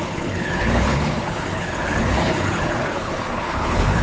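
Scania G500's straight-six diesel engine running at standstill, heard from inside the cab, its sound swelling and easing about four times as the revs rise and fall.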